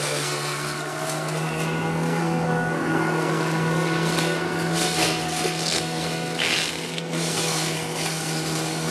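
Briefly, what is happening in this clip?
CAT 299D3 compact track loader's diesel engine running steadily under load while its CIMAF forestry mulcher head spins, a constant hum with overtones. Repeated crackling and grinding surges on top as the mulcher rotor shreds brush and small trees.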